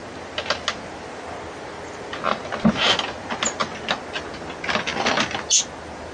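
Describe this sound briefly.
Light, scattered clicks and rustles of hands handling wool yarn on a vertical carpet loom, coming at irregular intervals.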